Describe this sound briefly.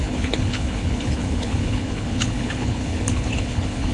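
Eating sounds: chopsticks and spoons clicking now and then against bowls and plastic food containers, with soft chewing, over a steady low hum.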